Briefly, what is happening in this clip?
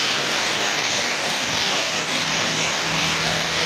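Hailstorm: dense hailstones pelting the ground and roofs in a loud, steady rush of noise.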